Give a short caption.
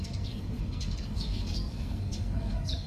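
Small birds chirping repeatedly in quick, scattered bursts, over a steady low background rumble.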